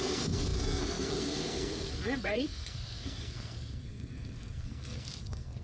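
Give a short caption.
Vegetables sizzling in an oiled frying pan on a camp stove, stirred with tongs.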